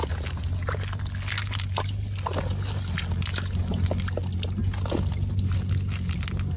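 Hands sorting a fresh catch of small fish and snails in a wet ring net: scattered clicks and taps of snail shells and wet slaps and flicks of fish in the mesh, over a steady low hum.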